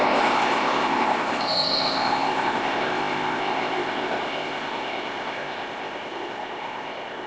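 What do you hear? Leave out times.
Railway train running past and moving away, its noise fading steadily.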